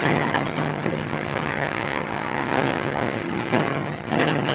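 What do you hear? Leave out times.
Building demolition: heavy machinery tearing into an office building.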